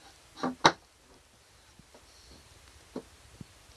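A few sharp clicks and light knocks over quiet room tone, the loudest a close pair about a second in, with fainter single ticks near the end.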